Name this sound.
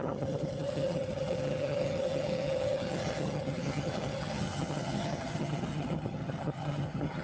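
electric dirt bike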